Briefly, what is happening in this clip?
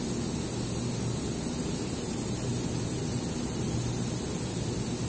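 Steady factory-floor machine and ventilation noise: an unbroken hiss with a constant high-pitched whine and a low hum underneath.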